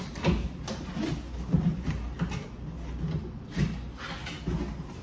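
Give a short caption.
Laminated cardboard box being handled on a table: flaps pulled open and the box turned over.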